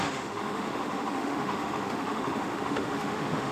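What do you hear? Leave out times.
A large knife scraping and chopping a big rohu on a wooden chopping block.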